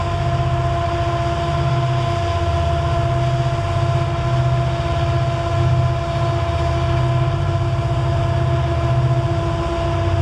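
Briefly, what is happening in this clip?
Montana Rail Link diesel-electric helper locomotives passing close while pushing a loaded coal train up the grade: a heavy, pulsing engine rumble under load with a steady high whine over it.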